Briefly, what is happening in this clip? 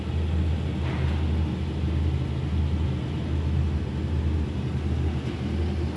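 Diesel engine of a Hyster Fortis 3.0 forklift idling, a steady low rumble with a few faint handling noises over it.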